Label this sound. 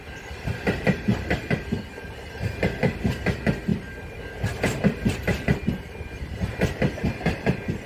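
passenger train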